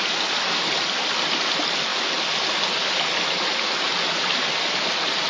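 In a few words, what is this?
stream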